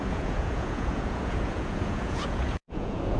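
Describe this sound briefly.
Waterfall: a steady rush of falling water.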